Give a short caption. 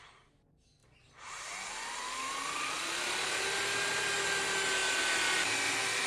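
Corded electric drill (Modern M-2150) fitted with a cutting disc, cutting a plastic pipe.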